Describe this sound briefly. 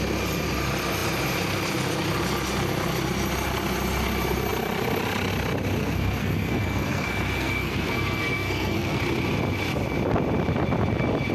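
Air ambulance helicopter flying low overhead and coming in to land: a steady high turbine whine over the loud beat and rush of the rotor.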